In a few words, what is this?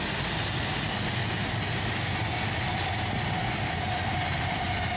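freight train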